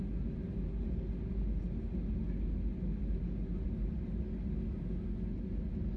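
Airbus A321 taxiing, heard from inside the cabin: a steady low rumble from its IAE V2500 engines at taxi power, with a faint steady hum.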